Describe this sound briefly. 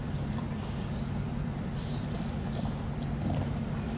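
English bulldog chewing and mouthing a cloth, with small wet clicks and snuffly breaths, over a steady low hum.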